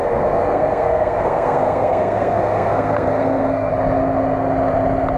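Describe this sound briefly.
Engine of a Unimog-style off-road truck running under load as it crawls through mud and up a dirt slope, its pitch shifting several times with the throttle.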